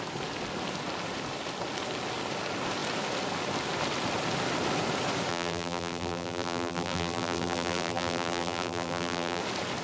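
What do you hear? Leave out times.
Geyser vent boiling up through a hot pool, a steady churning rush of water bubbling and splashing at the surface.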